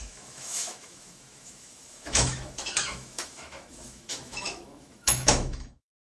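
An office door being opened and shut as someone walks out: a run of knocks and latch clicks, with the loudest, a double bang, near the end. The sound then cuts off abruptly.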